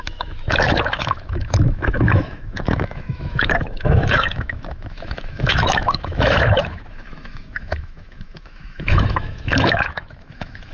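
Water splashing and gurgling in about eight irregular bursts, as if stirred by hands or a camera moving in shallow water.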